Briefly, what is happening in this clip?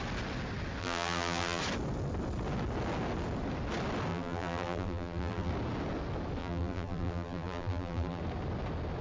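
Heavy wind buffeting on the microphone of a phone held at speed on a Bajaj Pulsar 180 motorcycle, with the bike's single-cylinder engine running underneath.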